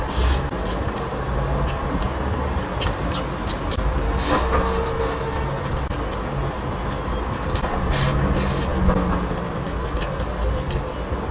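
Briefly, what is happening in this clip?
Close-miked chewing of a mouthful of rice, with short wet mouth clicks and smacks, over a steady low rumble.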